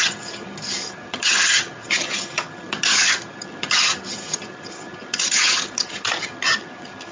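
Paper rubbed in short, dry swipes, five main strokes each about a third of a second long, with a few lighter scrapes between them, as a patterned cardstock panel is worked for adhesive and pressed down.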